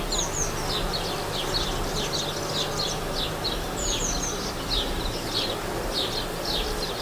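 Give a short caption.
Honeybees buzzing around an open hive whose frames are being lifted out: a steady hum, with a few light knocks.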